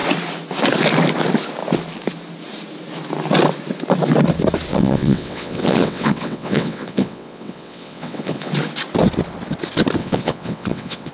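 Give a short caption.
Snow shovel scraping and pushing through fresh snow, with crunching footsteps in the snow.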